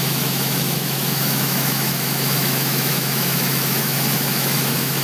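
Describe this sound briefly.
Helicopter in flight, heard from inside the cabin: a loud, steady drone of rotor and engine.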